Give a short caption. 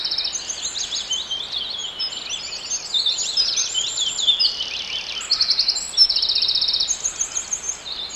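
Outdoor birdsong: many overlapping high chirps and rapid trills, repeating without a break.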